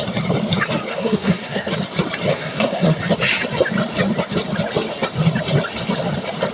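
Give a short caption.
Pumped irrigation water gushing and churning up from a tube-well outlet pipe into an earthen field channel: a steady rush with a low, fluttering rumble.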